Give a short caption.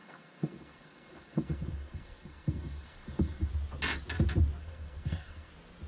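Irregular dull thumps and knocks on a boat's carpeted front deck as a small fish is landed and handled.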